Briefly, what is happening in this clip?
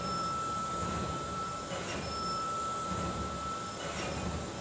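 End mill cutting aluminium in a 5-axis CNC milling machine: steady machining noise with a high held whine that breaks off and comes back several times.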